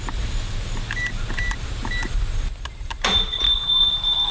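Wireless gate keypad giving short beeps as a code is punched in, about four or five in the first two seconds. About three seconds in, a steady high tone starts and holds as the code is accepted.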